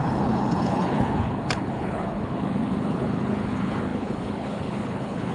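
Steady low rumble of road traffic from a nearby highway, with one short sharp click about two seconds in.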